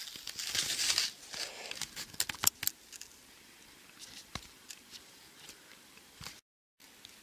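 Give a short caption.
Rustling and scraping handling noise right at the camera microphone, in irregular bursts with sharp clicks, as a plastic ghost mask and hood brush against the camera.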